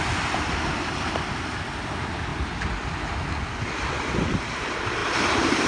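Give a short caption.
Small waves breaking and washing up a sandy beach.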